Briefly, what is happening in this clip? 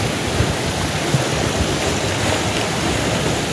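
Sea surf washing and breaking against a rocky shore, a steady rush of water that swells and eases.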